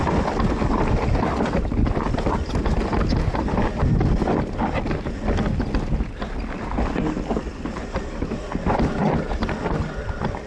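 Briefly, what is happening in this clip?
Commencal Meta enduro mountain bike ridden down a rough trail: tyres rolling over dirt and rocks.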